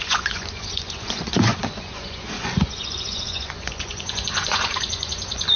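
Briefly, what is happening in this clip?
Gloved hands pulling water celery out of a shallow muddy ditch: scattered short splashes and rustles of wet plants in the water.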